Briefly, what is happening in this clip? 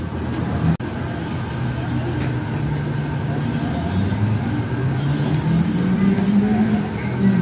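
A steady motor hum whose pitch slowly wavers up and down.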